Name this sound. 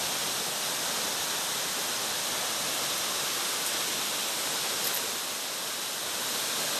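waterfall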